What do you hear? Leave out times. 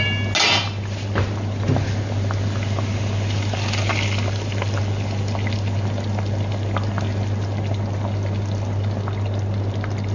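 A pot of masoor dal boiling, with two sharp metal clanks of pan on pot.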